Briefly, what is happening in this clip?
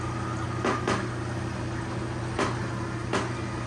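Reef aquarium's water circulation: a steady low pump hum under a constant wash of moving water.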